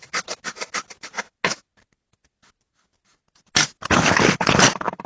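Colored pencil scribbling back and forth on paper, a rapid run of short scratchy strokes heard over a video call. After a pause comes a louder, rougher scraping burst about three and a half seconds in.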